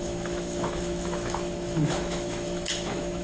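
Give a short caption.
A steady low hum runs throughout, with a few light sharp clicks and taps as food is picked up by hand and set on a plate of rice.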